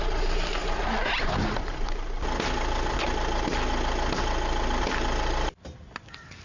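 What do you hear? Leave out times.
A car tyre rolling slowly over objects on pavement and crushing them.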